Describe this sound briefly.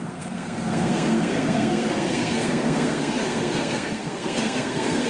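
A WAP-5 electric locomotive and its train of passenger coaches pass close by at speed.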